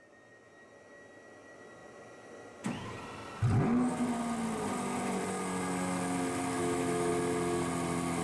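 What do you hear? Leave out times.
Lamborghini Veneno Roadster's 6.5-litre V12 starting.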